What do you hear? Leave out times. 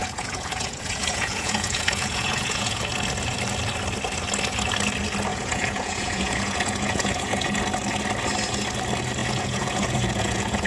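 Water running steadily, as when a container is being filled.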